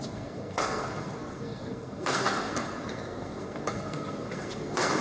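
Badminton racket strings hitting the shuttlecock three times in a rally, each hit a sharp crack with a short echo, over steady hall noise.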